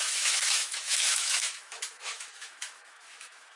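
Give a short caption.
Leftover paper sheets from a cut-out paper model being gathered and crumpled by hand.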